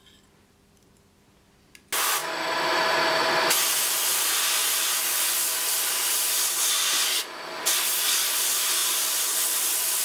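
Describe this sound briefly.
Milling machine running, a small end mill cutting a slot into a wooden knife-handle block.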